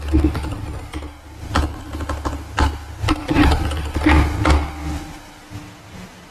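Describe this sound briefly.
Typing on a computer keyboard.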